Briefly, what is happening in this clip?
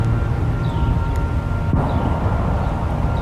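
Outdoor ambience.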